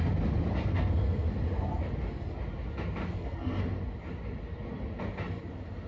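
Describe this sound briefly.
Sotetsu 20000 series electric train heard from the cab, its wheels clicking and clattering over the pointwork into a station.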